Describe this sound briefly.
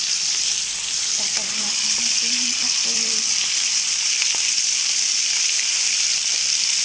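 Bone-in meat pieces sizzling steadily as they fry in hot oil in a nonstick frying pan, with a spoon stirring and turning them.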